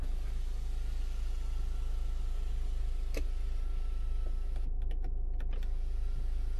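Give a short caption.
Daewoo Winstorm SUV heard from inside the cabin while it runs and drives slowly: a steady low rumble.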